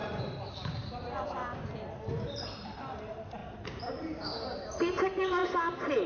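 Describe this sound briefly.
A basketball being dribbled and bouncing on a hardwood gym floor amid players' calls and shouts, echoing in a large sports hall.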